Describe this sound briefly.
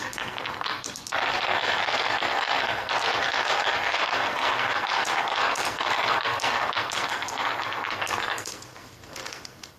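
Glass marbles rolling and clattering down a wooden marble-run slope with a winding groove: a dense, continuous rattle of many small clicks as they knock along the curves.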